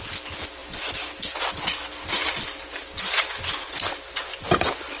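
Footsteps: a quick, regular series of soft steps across the room.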